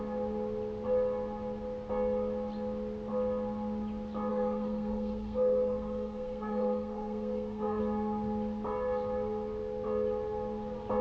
reichwalde, robert koch str, country camp for school pupils, morning bells
early in the mornig, the bells of the nearby church
soundmap d - social ambiences & topographic field recordings
17 September, 09:24